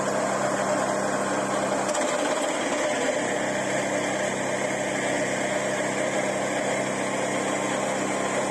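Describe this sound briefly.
Small single-cylinder petrol engine of a branch chipper running steadily at high speed.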